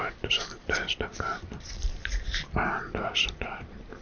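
Soft close-mic whispering, breathy and without clear words, broken by several sharp clicks.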